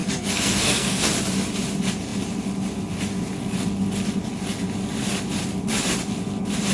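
A thin plastic bag rustling and crinkling in irregular bursts as it is handled and shaken open, with one sharp click near the end, over a steady low hum.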